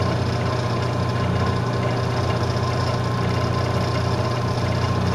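Milling machine running steadily with a wiggler edge finder spinning in its spindle: an even motor hum with a faint steady whine above it.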